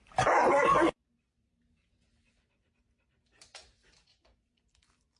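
A dog gives one loud, harsh outburst lasting under a second, about half a second in, then falls quiet.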